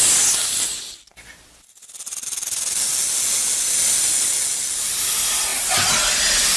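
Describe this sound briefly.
Rattlesnake shaking its tail rattle.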